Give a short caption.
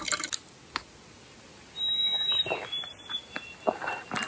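Filtered water trickling and dripping from a handheld backpacking water filter into a bottle.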